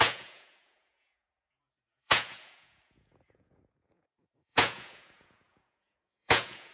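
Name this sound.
revolver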